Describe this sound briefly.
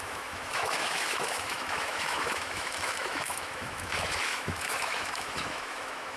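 Water sloshing and splashing irregularly.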